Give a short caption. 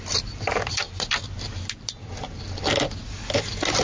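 Metal digging tool tapping and scraping against stone and gritty wet soil.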